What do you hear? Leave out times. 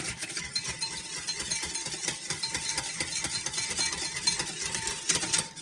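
Wire balloon whisk beating a thin egg, oil and water mixture in a bowl.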